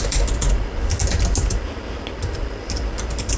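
Keystrokes on a computer keyboard, faint, in about three short bursts of quick clicks.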